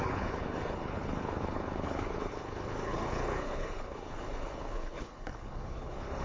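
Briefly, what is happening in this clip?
KTM 390 Adventure's single-cylinder engine running steadily.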